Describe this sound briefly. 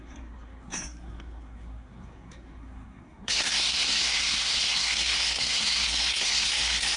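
A few light clicks from a small pot lid being handled.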